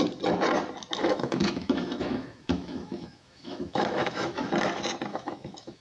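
Small plastic toy pieces being handled and packed into a plastic toy handbag: a run of clicks, taps and rubbing, with a short lull about three seconds in.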